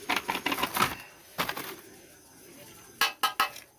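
Plastic packet of gulab jamun mix crinkling as it is shaken and tapped out onto a steel plate, with irregular clicks and crackles. Three quick sharp crackles come a little after three seconds in.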